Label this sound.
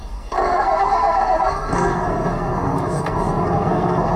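engine sound unit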